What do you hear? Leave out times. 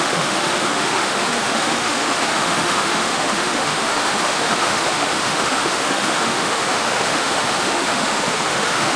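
Shallow mountain stream cascading over rocks: a steady, even rush of splashing water.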